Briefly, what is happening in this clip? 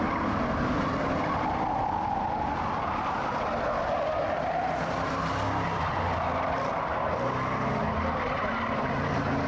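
A pack of Ford Crown Victoria race cars running laps, their V8 engines under power, with the engine pitch rising and falling as they go around.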